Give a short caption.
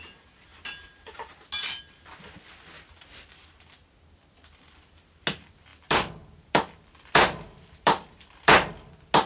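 Hand hammer striking a punch driven into glowing railroad-spike steel on a railroad-rail anvil, to open the axe's eye: sharp metallic strikes with a high ring. A few scattered blows come first.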